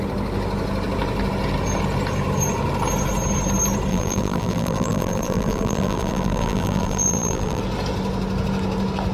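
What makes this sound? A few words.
engine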